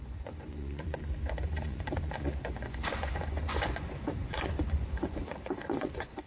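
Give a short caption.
Irregular clicks and clinks of small metal and plastic parts being handled while a fuel pump assembly is put together.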